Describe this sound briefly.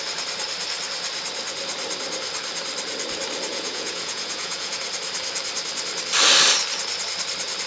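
Small gas-fired model steam boiler and single-cylinder table engine running with a steady hiss.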